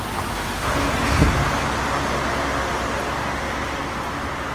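Outdoor city ambience: a steady low traffic rumble that swells briefly about a second in.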